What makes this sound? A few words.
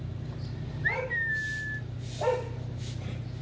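dog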